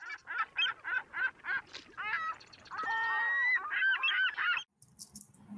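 A run of loud honking calls, about three a second, with a longer held call in the middle, stopping about four and a half seconds in.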